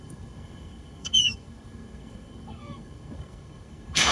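A short, high mewing call falling in pitch about a second in, then a few faint falling chirps. Near the end comes a breathy exhale of about half a second, the loudest sound.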